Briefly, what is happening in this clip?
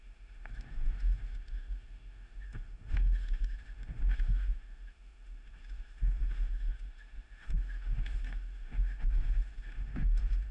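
Mountain bike descending fast on a rough dirt downhill trail: wind buffets the microphone as a heavy, uneven rumble.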